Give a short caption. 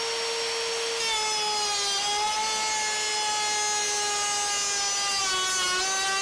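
Ryobi 18-volt ONE+ cordless trim router with a slot-cutter bit, running with a steady high whine.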